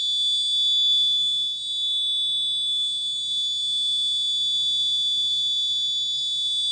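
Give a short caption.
Piezo buzzer on an embedded safety-alarm board sounding one steady, shrill, high-pitched tone, the alert raised by the board's earthquake (vibration) sensor.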